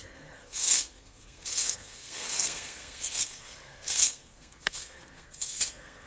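Soft grass broom sweeping a dusty brick-paved floor: about eight short swishes in a steady rhythm, a little faster than one a second, with one sharp click about four and a half seconds in.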